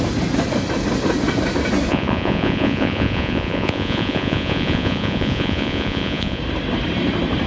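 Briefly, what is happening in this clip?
A CSX freight train passing at close range.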